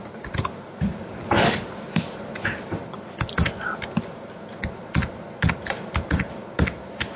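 Typing on a computer keyboard: irregular keystroke clicks, coming in a quicker flurry in the second half. A brief soft rustle about one and a half seconds in.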